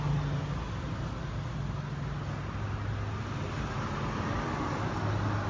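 Steady low droning hum of a running motor, with a pitch that wavers slightly.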